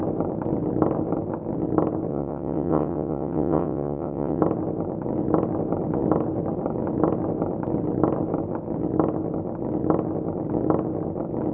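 Marbles rolling along a marble-run track: a steady rolling rumble with light clicks a few times a second as the balls knock against the track and each other.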